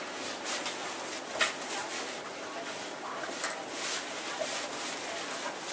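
A backpack's fabric rain cover rustling and crinkling in short irregular bursts as it is pulled over and fitted around the pack.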